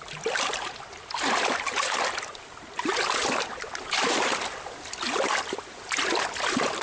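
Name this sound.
lake waves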